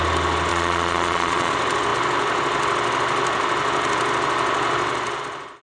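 A small machine running steadily with a fine, rapid clatter. It fades out in the last half-second.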